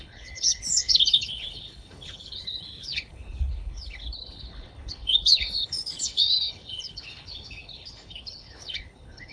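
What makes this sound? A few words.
songbird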